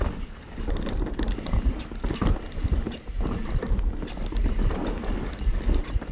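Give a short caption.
Mountain bike running down a dirt trail: tyres crunching over the ground and the bike rattling over bumps in quick irregular clatters, with wind buffeting the microphone in a steady low rumble.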